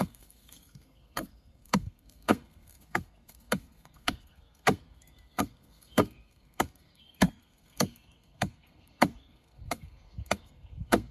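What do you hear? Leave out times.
An axe chopping wood.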